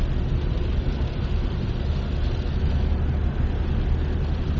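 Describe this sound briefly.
Car driving on wet asphalt, heard from inside the cabin: a steady low engine and road rumble with tyre hiss from the wet surface.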